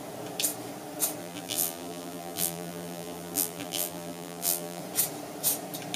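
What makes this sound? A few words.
stylus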